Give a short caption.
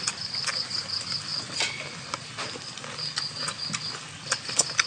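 Insects chirping steadily in a high, rapidly pulsing trill, over sharp clicks and crunches of people biting and chewing raw cucumber.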